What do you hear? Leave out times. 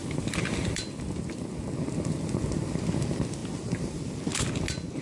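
Flames burning a rain jacket.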